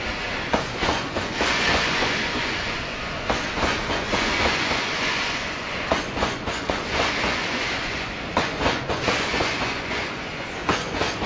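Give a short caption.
Freight train of Taki-series oil tank wagons rolling past on steel rails, the wheels clicking over rail joints in quick clusters.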